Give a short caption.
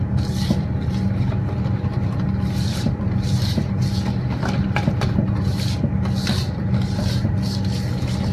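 Wire whisk stirring a thick chocolate mixture in a stainless steel bowl, making irregular scraping and clinking strokes against the metal over a steady low hum.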